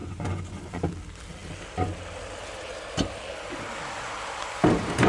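Pork neck pieces sizzling in hot fat with onions in a Dutch oven as the browned meat goes back into the pot. The hiss grows slowly louder, with a few sharp knocks along the way and a louder clatter near the end.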